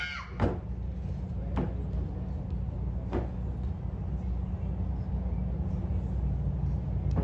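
A karateka's kiai, a loud high shout lasting about half a second, given with a kick at the start. It is followed by a few sharp snaps from her techniques, spaced one to two seconds apart, over a steady low rumble.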